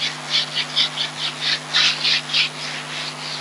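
Whiteboard eraser rubbed back and forth on a whiteboard: about a dozen quick, faint scrubbing strokes, about four a second, stopping about two and a half seconds in.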